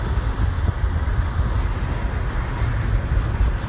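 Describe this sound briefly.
Wind buffeting the microphone: a heavy low rumble that rises and falls in uneven gusts.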